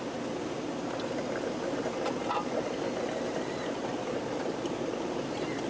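Steady mechanical hum with a band of tone in the middle range, with a few light knocks a little over two seconds in as the pool pump's strainer basket is handled and lifted out of its pot.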